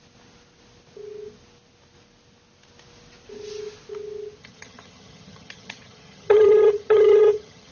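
Ringback tone of an outgoing phone call heard from a mobile phone while it waits for the other end to answer. A few faint short beeps come first, then about six and a half seconds in a loud double ring: two short pulses of a low tone in quick succession.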